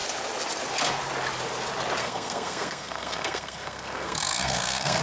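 UAZ off-road vehicle's engine running low, then revving hard and loud from about four seconds in. A sharp click about a second in.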